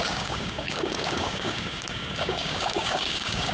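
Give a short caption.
Small wood fire of dry sticks crackling and popping, with many short sharp cracks over a steady rush.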